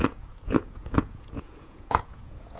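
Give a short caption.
Close-miked chewing of large chunks of white sugar.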